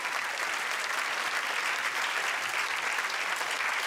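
A large crowd applauding steadily, the many claps blending into one dense, even sound.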